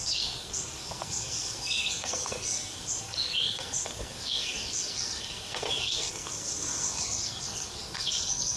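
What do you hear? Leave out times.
Songbirds chirping and singing all through.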